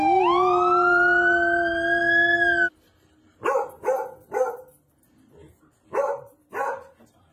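A dog howling to a siren-like wail: a loud pitched sound that falls, then rises and holds for about three and a half seconds. After a short pause come short barks in two groups, three and then two.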